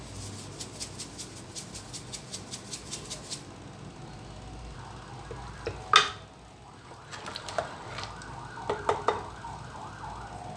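Wooden spoon working curry in a pressure cooker pot: a fast run of faint ticks, about six a second, that stops about three seconds in, then one sharp knock on the pot about six seconds in, followed by light clinks and scraping.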